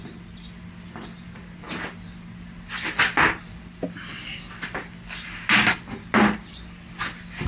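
Scattered clicks and knocks of RCA cable plugs and tape being handled on a tabletop, with the two loudest knocks about five and a half seconds in. A faint steady hum runs underneath.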